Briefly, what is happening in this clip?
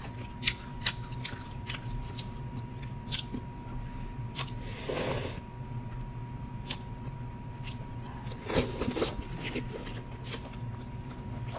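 Dungeness crab shell being cracked and picked apart by hand close to the microphone.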